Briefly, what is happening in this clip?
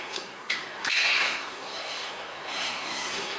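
Hand tools and metal parts clinking and knocking against the front axle, in scattered sharp clicks and a few short scrapes and rattles.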